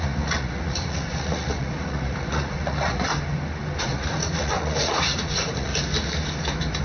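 Paper and card packaging being handled: scattered rustles and light taps, with a louder rustle a little past halfway, over a steady low hum.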